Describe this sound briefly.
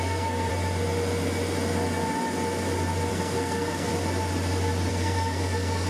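Loram C21 rail grinder working on the track as it approaches and passes: a steady, loud grinding noise with a constant high tone, growing gradually louder as it nears.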